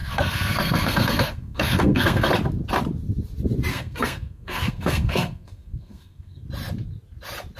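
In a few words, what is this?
cordless drill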